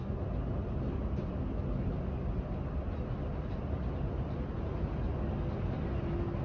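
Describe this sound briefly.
Inside a Mercedes-Benz OH 1626 coach at highway speed: steady diesel engine hum under road and tyre rumble.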